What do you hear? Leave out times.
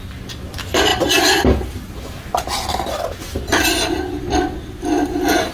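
A steel knife blank and its wooden handle pieces being handled and rubbed together: a string of short scrapes and clinks.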